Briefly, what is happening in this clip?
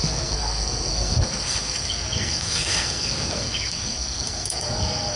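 Steady high-pitched drone of insects, like crickets, with scattered sharp clicks and light rustles of hands working soil through plastic mulch.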